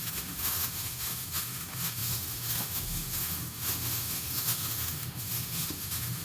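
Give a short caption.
Plastic bag worn over a hand crinkling and rustling with many small crackles as a chicken piece is pressed and turned in a bowl of flour and cornflour coating.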